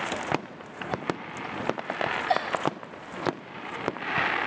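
Aerial fireworks display: shells bursting overhead as a run of sharp bangs and pops at an uneven pace, several in quick succession at times.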